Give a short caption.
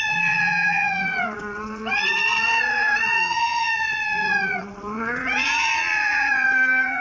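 Stray cats caterwauling at each other in a fight standoff: long, drawn-out yowls that waver up and down in pitch, one after another.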